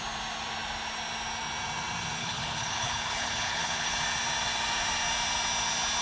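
Electric heat gun running steadily, its fan blowing hot air with an even whoosh over a steady motor hum. It is heating the double-sided tape that holds a bumper diffuser, to soften it.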